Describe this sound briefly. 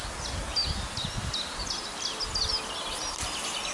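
Small songbirds singing, a busy mix of short high chirps and trills.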